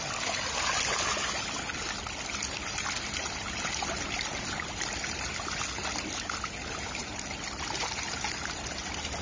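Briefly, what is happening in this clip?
A dense mass of hybrid magur catfish churning in shallow pond water.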